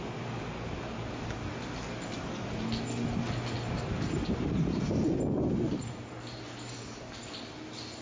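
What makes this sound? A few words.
background noise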